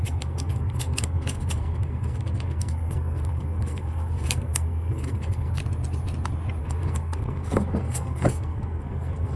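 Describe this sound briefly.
Scattered small clicks and light taps of plastic parts and cable connectors being handled inside an opened DJI Mini 3 Pro drone body.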